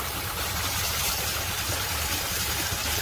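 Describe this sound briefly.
Steady stream of water gushing from a 2-inch PVC pipe outlet and splashing into the water already in a concrete storage tank, fed by a 2 HP solar-powered pump.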